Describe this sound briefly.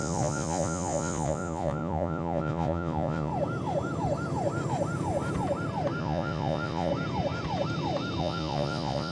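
Police car siren in fast yelp mode.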